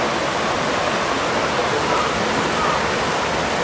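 Steady rushing of a shallow mountain creek running over rocks and small cascades.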